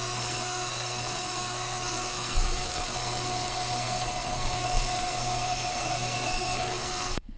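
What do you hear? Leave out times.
KitchenAid stand mixer motor running steadily, driving its metal grinder attachment as it pushes meat through the stuffing tube into a natural hog casing.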